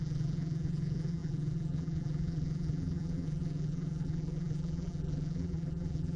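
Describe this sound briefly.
Two-stage snowblower engine running steadily under load, a constant low hum with a hiss above it.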